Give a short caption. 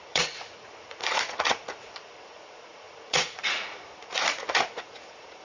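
Gang Jiang M24 bolt-action gel blaster firing single shots through a chronograph.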